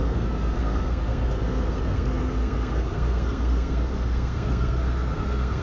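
Mini excavator's diesel engine running steadily as it works its arm and bucket.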